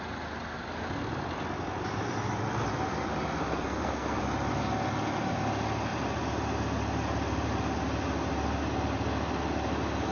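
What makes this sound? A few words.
baler engine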